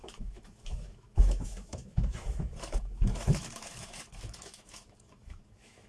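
Plastic Haribo marshmallow bag crinkling and rustling as hands reach into it, with small clicks and a thump about one and a half seconds in.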